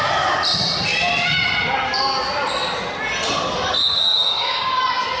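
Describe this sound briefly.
Players' and spectators' voices and shouts echoing in a school gymnasium, with the thuds of a volleyball bouncing on the hardwood floor and being struck.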